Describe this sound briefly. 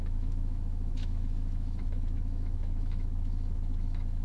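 Steady low hum of a car's engine and running gear heard from inside the cabin.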